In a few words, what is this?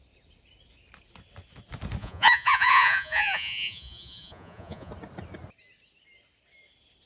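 rooster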